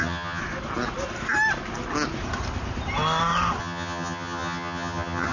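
Farmyard fowl calling a few times, short calls with the longest about three seconds in.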